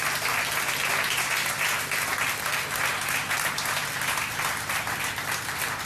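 Audience applauding: many hands clapping steadily at the end of a poetry reading, over a steady low hum.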